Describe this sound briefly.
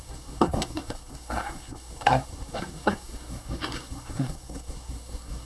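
Light plastic clicks and knocks as a small spatula taps against plastic cups and a colorant container is handled, over a steady low hum.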